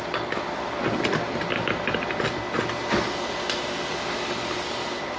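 Scattered clicks and knocks from handling a corded electric drill mounted in a drill stand, as its chuck and stand are adjusted, over a steady background hum; the drill motor is not running.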